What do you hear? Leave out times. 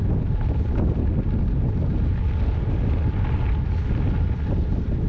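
Wind buffeting the microphone of a bicycle-mounted camera, over the steady rumble of the bike's tyres rolling on a gravel road.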